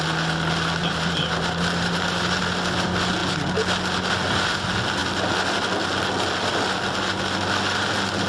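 Rain beating on a car driving on a wet highway in a storm, heard from inside the cabin as a steady hiss over a constant low hum of engine and tyres.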